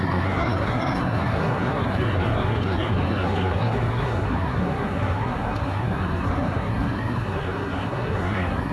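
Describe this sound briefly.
Jet airplane passing overhead.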